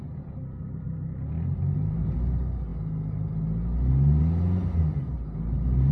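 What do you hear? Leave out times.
Daihatsu Charade Classy car engine, running on a cheap CDI combined with an added TCI ignition unit, heard from inside the cabin. It idles steadily.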